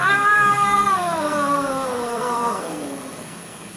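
A cat yowling during mating courtship: one long drawn-out call that rises at the start, holds, then slides down in pitch and fades out after about three seconds.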